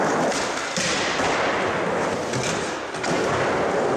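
Skateboard wheels rolling over a concrete floor with a steady grinding rumble, broken by a few thuds of the board.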